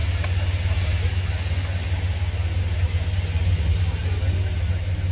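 A steady low rumble with faint voices in the background.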